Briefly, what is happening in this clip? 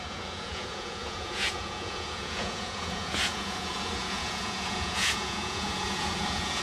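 Southern Railway U-class 2-6-0 steam locomotive drawing a freight train in and slowing.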